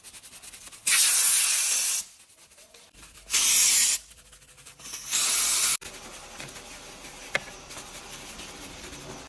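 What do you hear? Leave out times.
Three short, loud hissing bursts from a hose-fed pressurized cleaning nozzle blasting a soapy car seat frame, each starting and stopping abruptly.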